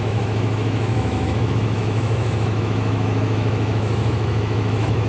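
John Deere 5310 tractor's three-cylinder diesel engine running steadily, driving the hydraulics of the Bull backhoe attachment as the boom and bucket are worked.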